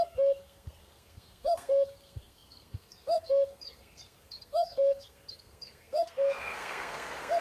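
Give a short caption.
Caged spotted dove cooing.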